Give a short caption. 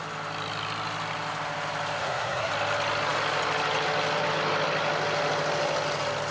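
Antique Farmall tractor's engine running at a steady low speed as it passes close by towing a hay wagon.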